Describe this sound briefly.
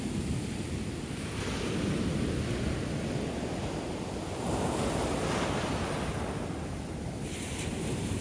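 Atlantic shore-break waves crashing and washing up the beach one after another.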